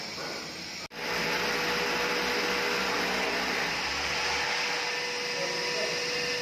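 A vacuum cleaner running steadily with a constant whine, its hose held at an electric drill boring a bracket hole into the wall above a window to suck up the drilling dust. It comes in abruptly about half a second in.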